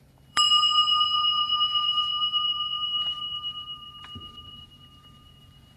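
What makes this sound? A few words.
bell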